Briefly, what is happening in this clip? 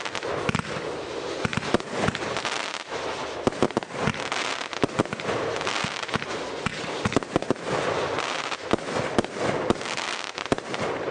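Large fireworks display: aerial shells bursting in rapid, overlapping bangs with crackle.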